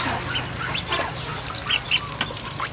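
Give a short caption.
A brood of ducklings peeping: many short, high calls overlapping continuously.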